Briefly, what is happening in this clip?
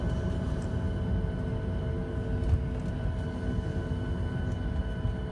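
Cabin noise of a Boeing 737-800 taxiing after landing: its CFM56 engines at taxi idle, a steady hum with a faint high whine and a few slowly shifting tones, over a low rumble from the rolling aircraft.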